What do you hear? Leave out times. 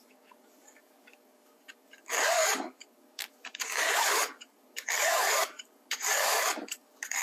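Stihl 2-in-1 chain sharpener's files rasping across the cutters of a chainsaw chain.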